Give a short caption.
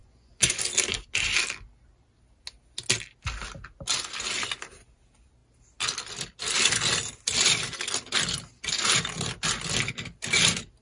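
LEGO sets and their packaging being handled: irregular bursts of rustling, small plastic clicks and clatters, with short pauses between them.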